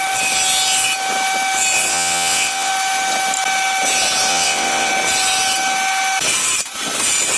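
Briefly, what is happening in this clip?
A hollow-chisel mortiser chopping mortises into pallet pine. After a short pause, a jointer runs with a loud, steady whine while boards are pushed over its cutterhead.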